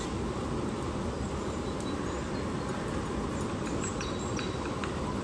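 Small songbirds giving faint, high, thin calls and short ticks, scattered and more frequent in the second half, over a steady low outdoor rumble.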